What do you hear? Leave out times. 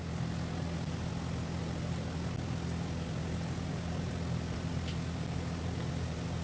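Steady low mechanical hum, like a machine or motor running.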